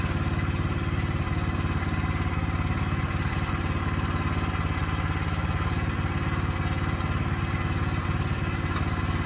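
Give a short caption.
Wood-Mizer LX25 portable sawmill's engine running steadily at a constant speed, with no change in pitch or load.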